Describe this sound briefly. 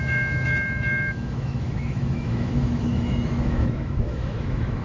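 Locomotive air horn sounding for a grade crossing.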